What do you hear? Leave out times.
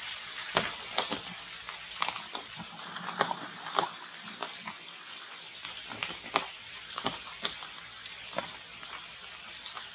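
Steady rain on forest foliage, with irregular sharp drips and taps of drops on leaves scattered throughout.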